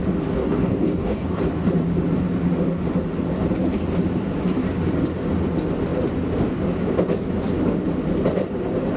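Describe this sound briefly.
Kintetsu 1252 series electric train running at speed: a steady rumble of wheels on rail with a low hum, and a couple of sharp clacks over rail joints.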